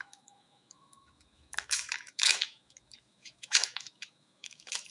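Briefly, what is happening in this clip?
Foil wrapper and foil lid of a Kinder Joy egg crackling and tearing as they are peeled off the plastic egg half, with sharp crackles and clicks of the plastic shell.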